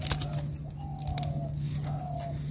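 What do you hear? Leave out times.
Dead tree branches being snapped and broken by hand: a string of sharp cracks with rustling between them.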